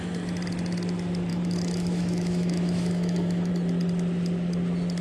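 Spinning reel being wound in against a hooked fish, with faint quick ticks, over a steady low hum from the boat.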